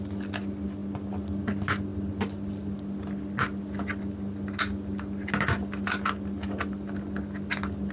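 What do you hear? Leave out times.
Plastic case of a screwdriver bit set being handled and pried open: scattered light clicks and snaps.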